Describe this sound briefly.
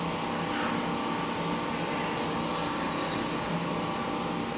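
Vertical lathe running steadily, its rotating table and drive giving a constant hum of several steady tones as it turns a stack of welded steel plates.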